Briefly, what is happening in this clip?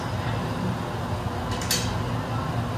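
Steady roar of a gas-fired glassblowing glory hole and its blower while a gather is reheated in it.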